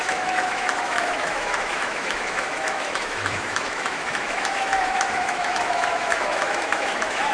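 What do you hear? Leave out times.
Audience applauding steadily: dense, even clapping from a large crowd.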